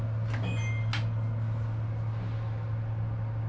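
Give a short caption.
A steady low hum from a running motor or appliance.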